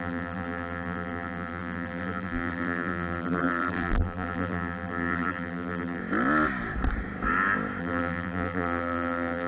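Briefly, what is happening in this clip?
Honda CRF dirt bike's single-cylinder four-stroke engine being ridden.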